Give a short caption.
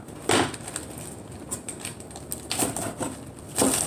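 Knife chopping through a bunch of lettuce.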